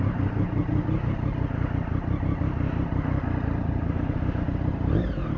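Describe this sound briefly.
Triumph Daytona 675's three-cylinder engine running at steady revs while the bike is ridden slowly.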